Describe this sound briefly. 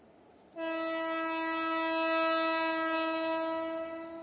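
Locomotive horn of the approaching 17007 Darbhanga Express, still out of sight.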